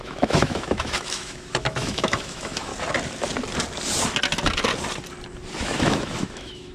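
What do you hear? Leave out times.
Plastic trash bags, cardboard boxes and loose rubbish rustling and crinkling in irregular bursts as gloved hands dig through a dumpster.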